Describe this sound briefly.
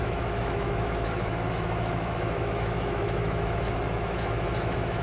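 Yanmar EG83Y tractor's diesel engine running steadily under load while pulling a plough through a paddy field.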